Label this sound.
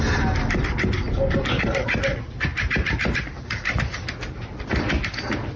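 cat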